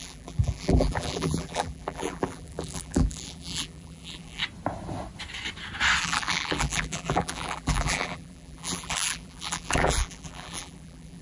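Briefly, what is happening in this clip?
Paper pages of a book being turned and flipped, rustling in irregular bursts.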